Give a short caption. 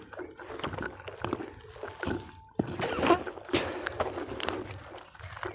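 A large catla being worked free of a monofilament fishing net by hand: irregular rustling and scraping of the netting, with scattered short knocks and clicks.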